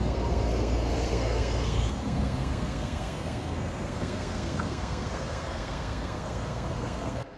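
Outdoor street noise: a steady low rumble and hiss of road traffic. It cuts off abruptly near the end to a much quieter indoor hush.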